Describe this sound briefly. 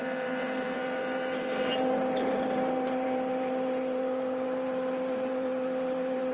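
Stationary thickness planer running with a steady, multi-toned hum.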